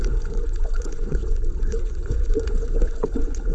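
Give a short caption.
Underwater sound through a GoPro's waterproof housing: a steady muffled rumble of moving water, with scattered sharp clicks throughout.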